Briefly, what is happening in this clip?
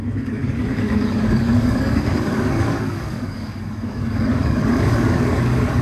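Boat's twin Yamaha 200 outboard motors starting and running.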